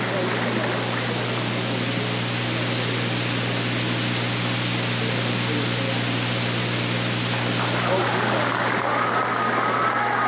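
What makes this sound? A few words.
applause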